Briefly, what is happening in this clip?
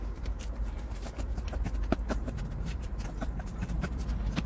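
Wooden chopsticks clicking and scraping against a plate as fried instant noodles are tossed with their sauce, a run of light irregular taps.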